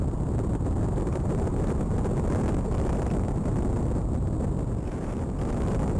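Loud, steady wind rush buffeting the onboard camera's microphone on a Multiplex Cularis RC glider in flight, with no clear motor tone.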